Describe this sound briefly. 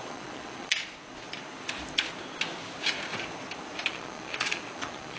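Irregular sharp clicks and small plastic knocks of cables and connectors being handled and pushed into place inside a desktop PC case, the first the loudest, over a steady hiss.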